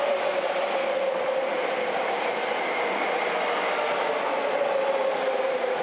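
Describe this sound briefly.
White JR limited-express electric train running in close by, its wheels clattering over the rail joints, with a motor whine that slowly falls in pitch as it slows.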